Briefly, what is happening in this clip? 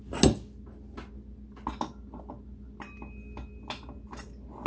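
Metal tools and parts clinking and knocking on a workbench.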